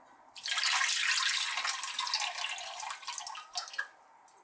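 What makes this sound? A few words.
pouring liquid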